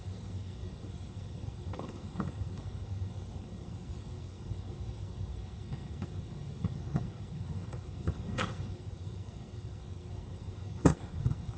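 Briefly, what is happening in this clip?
Skateboard wheels rumbling and clicking over pavement as the board rolls away and fades.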